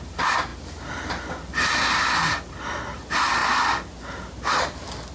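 A person blowing through a drinking straw onto wet acrylic pour paint on a tile, in about five breathy puffs: two short ones at the start, two longer ones in the middle and a short one near the end. The blowing spreads the paint out across the tile and opens up cells in it.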